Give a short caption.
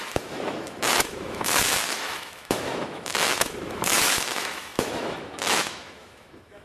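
Fireworks going off in rapid succession.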